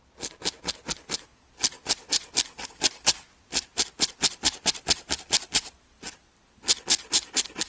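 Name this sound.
felting needle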